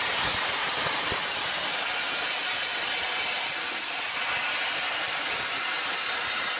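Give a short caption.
Plasma torch of a portable CNC cutter cutting steel plate: a loud, steady hiss of the arc and its air jet.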